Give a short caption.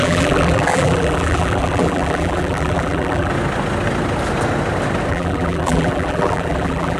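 Truck engine of a truck-mounted folding aerial work platform running steadily.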